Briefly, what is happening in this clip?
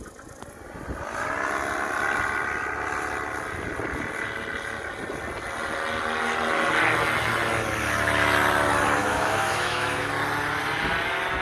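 A paramotor (powered paraglider) flying past overhead.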